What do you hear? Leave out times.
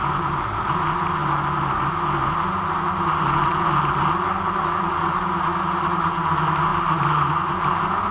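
Quadcopter drone's electric motors and propellers whirring steadily, heard through the drone's own onboard microphone, with small shifts in pitch as it manoeuvres.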